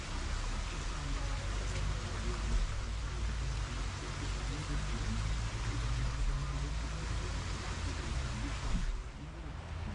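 Wind rushing over an action-camera microphone, a steady hiss over a low rumble, easing about eight and a half seconds in.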